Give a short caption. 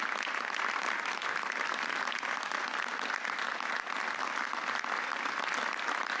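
Large crowd applauding steadily, with many individual sharp claps standing out close by.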